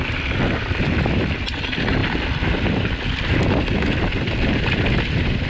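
Wind buffeting the action camera's microphone while a mountain bike rolls along a dirt trail, with two sharp ticks from the bike along the way.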